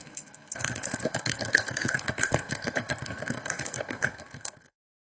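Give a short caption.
Typing on a computer keyboard: a few scattered key clicks.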